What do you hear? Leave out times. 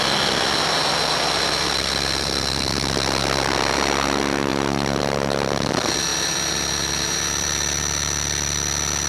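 Align T-Rex 500 electric RC helicopter heard from its own onboard camera: a steady motor and drivetrain whine with rotor noise.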